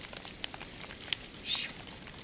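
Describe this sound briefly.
A flock of sheep and goats picking its way down a steep, brushy path: quiet scattered clicks and rustles of hooves on stones and through undergrowth.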